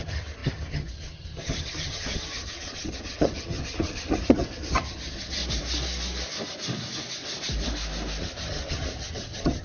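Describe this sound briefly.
Carbon Collective interior cleaning brush scrubbing a car's fabric and plastic door panel in quick back-and-forth strokes, working foaming fabric cleaner into the material.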